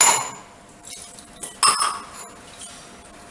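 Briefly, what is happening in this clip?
A spatula and spoon scraping, clinking and tapping against a nonstick kadai and a small steel container as coarsely ground rice is tipped into milk and stirred.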